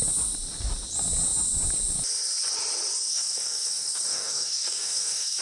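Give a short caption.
A chorus of insects.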